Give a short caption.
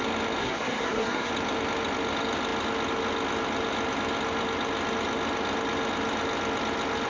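Putzmeister 58-metre concrete boom pump truck's diesel engine running steadily, with a constant hum over it, while the hydraulics slowly lower a boom section back into line.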